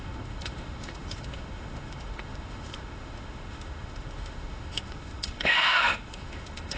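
A man drinking beer: quiet swallowing under faint scattered ticks, then a loud, sharp breathy exhale of satisfaction about five and a half seconds in, and a softer breath near the end.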